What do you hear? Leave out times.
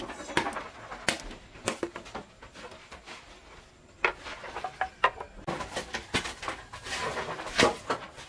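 Intermittent swishes, scrapes and knocks of hand work.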